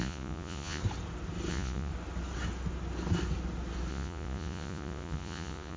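A pet brush swept through a cat's fur in steady strokes, a soft brushing hiss about once a second, over the low, steady purring of the relaxed cat. A short soft knock about three seconds in.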